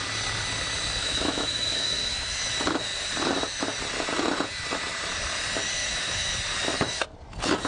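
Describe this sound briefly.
Cordless drill spinning a brush wheel against the red-painted cast-metal body of a gumball machine, scuffing off the shiny finish to prepare it for paint.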